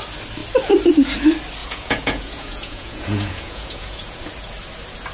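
Tempeh frying in a shallow layer of oil in a frying pan: a faint, steady sizzle and crackle. A sharp click sounds about two seconds in.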